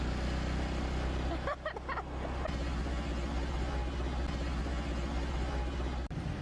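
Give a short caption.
Steady drone of motor-vehicle engines in street traffic.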